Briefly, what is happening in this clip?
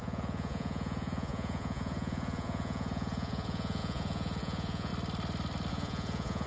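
Kubota RA30 walk-behind rice binder's small engine running steadily as the machine cuts and ties rice.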